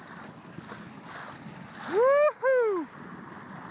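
Wind buffeting the microphone and choppy lake water around a small sailboat, a steady rushing noise. A little after two seconds in, a voice calls out twice, each call rising and then falling in pitch.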